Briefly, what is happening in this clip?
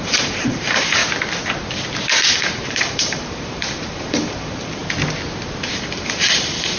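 Kami origami paper rustling and crackling as hands fold it and press along the creases: irregular short crinkles, with a few louder crackles.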